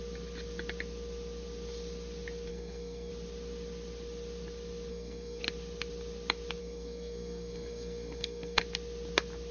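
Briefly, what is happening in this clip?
Plastic clicks and snaps from a goggle lens being fitted into the frame of Edge Eyewear goggles, over a steady faint hum.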